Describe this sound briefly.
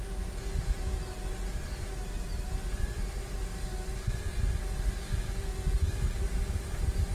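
Fuel truck engine idling with a steady hum while its pump refuels a light aircraft through a hose, over an uneven low rumble.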